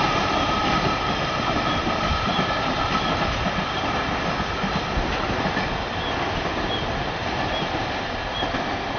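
Freight train wagons rolling away on the rails, a steady rumble and clatter of wheels that slowly fades as the train draws off into the distance.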